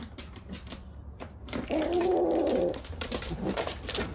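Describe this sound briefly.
Light, irregular clicking and tapping.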